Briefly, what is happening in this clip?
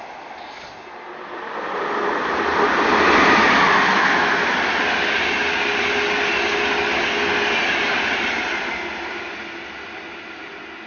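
Electric trains passing close by: a Hamburg S-Bahn electric multiple unit runs past.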